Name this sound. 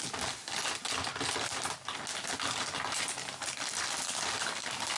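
rustling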